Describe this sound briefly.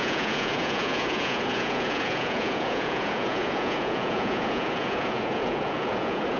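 A steam-hauled passenger train passing close by.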